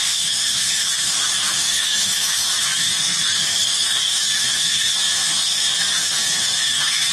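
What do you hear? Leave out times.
Steady high-pitched insect chorus, even and unbroken.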